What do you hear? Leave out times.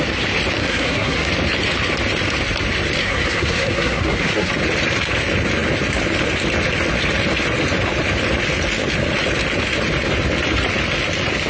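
Hailstorm: hailstones and heavy rain pelting down in a steady, dense din.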